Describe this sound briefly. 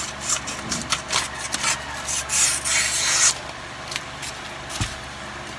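Sheets of paper stickers being handled, lifted and slid over one another and across the desk: soft, irregular paper rustling and scraping with small ticks, swelling louder a few times.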